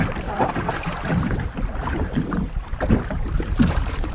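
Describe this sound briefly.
Wind rumbling on the microphone over water splashing beside a small boat as a hooked stingray thrashes at the surface, with a few short knocks.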